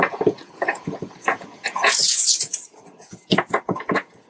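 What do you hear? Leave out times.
Backing strips being peeled off adhesive tape stuck to paper: irregular crinkly rustles and crackles.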